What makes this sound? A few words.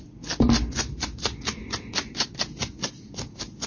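brush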